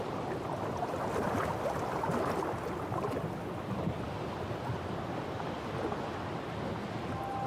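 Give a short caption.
Ocean waves washing in a steady, noisy surge.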